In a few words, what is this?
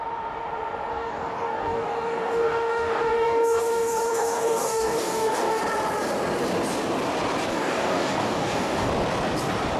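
freight train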